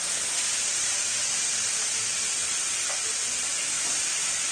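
Wet spice paste sizzling fiercely in hot mustard oil in an aluminium kadhai, a loud steady hiss of steam. The paste is ground mustard seed, cumin and red chilli.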